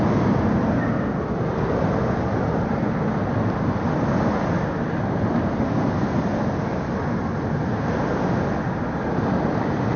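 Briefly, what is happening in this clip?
Large car ferry Cap Finistère passing close: a steady rumbling rush of its engines and the water of its wash, even throughout, with no sharp sounds.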